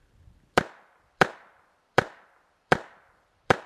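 Snub-nosed revolver fired five times in a quick string, shots about three-quarters of a second apart, each with a short echoing tail.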